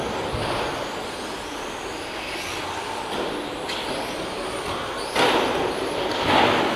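1/10 electric RC touring cars with 17.5-turn brushless motors racing on a carpet track: a continuous whine of motors and drivetrains mixed with tyre noise. There are two louder swells, about five and a half and six and a half seconds in, as cars pass close.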